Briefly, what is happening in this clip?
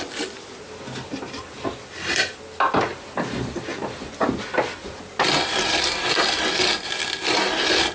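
Hand brace turning an auger bit through a pine board: a dense rasping as the bit shaves the wood, with fine rapid ticks.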